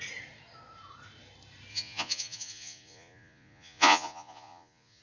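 Small hard plastic toys dropped into a plastic basket, clattering and bouncing in a quick run of clicks about two seconds in, then a louder clatter about four seconds in.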